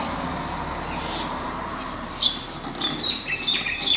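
A few short, high bird chirps in the second half, over faint steady room hum.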